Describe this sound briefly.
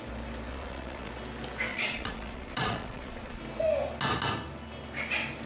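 Metal spatula stirring cooked vegetable rice in an aluminium pot.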